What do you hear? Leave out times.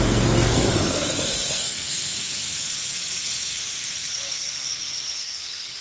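Predator 212cc single-cylinder engine on a gas-powered air compressor running steadily, now that the spark plug has been swapped: with the old plug it only popped and backfired.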